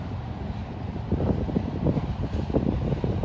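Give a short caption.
Freight train of covered hopper cars rolling slowly past: a steady low rumble of steel wheels on the rails.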